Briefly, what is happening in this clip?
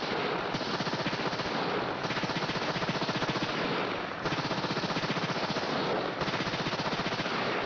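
Machine gun firing long sustained bursts of rapid automatic fire. It starts abruptly.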